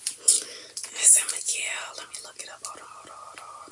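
A woman whispering and muttering under her breath while trying to recall a name, with hissy sibilants and small mouth clicks, the loudest hiss about a second in. A faint steady tone runs through the last second or so.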